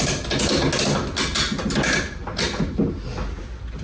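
Ratchet strap being hooked on and cinched down on a transmission: a quick run of metal clicks and rattles that thins out after about three seconds.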